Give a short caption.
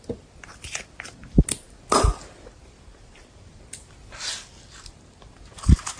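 Hands handling small plastic containers of slime add-ins over trays of slime: clicks, taps and crackling in short bursts separated by pauses.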